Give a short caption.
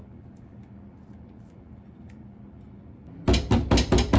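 Metal loaf pan full of cake batter rapped repeatedly down onto a folded cloth on the counter to level the batter.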